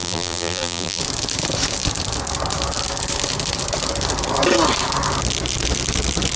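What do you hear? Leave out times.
Wood campfire crackling.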